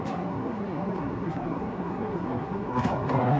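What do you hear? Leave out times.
Kintetsu 9820 series electric train heard from on board.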